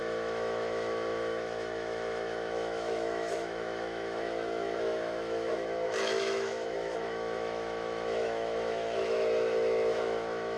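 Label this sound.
power saw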